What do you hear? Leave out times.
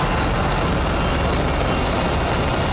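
Rocket in ascent during solid booster separation.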